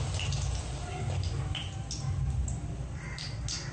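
Hot cooking oil in a wok crackling with faint, scattered pops as fried raw-banana slices are lifted out on a wire skimmer.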